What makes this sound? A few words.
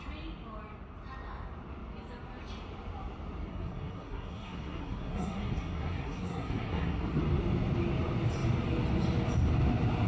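subway train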